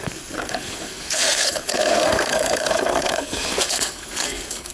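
Plastic winter tip-up (zherlitsa) being handled and rigged over an ice hole: a scraping, rattling whir of about two seconds starting about one and a half seconds in, with small clicks before and after.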